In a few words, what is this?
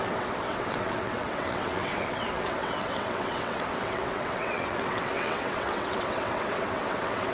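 thunderstorm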